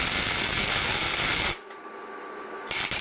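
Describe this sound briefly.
Stick (arc) welding a steel tube to its flange: three runs of steady crackling sizzle.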